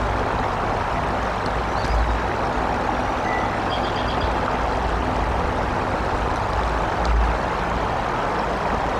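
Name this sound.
outdoor ambience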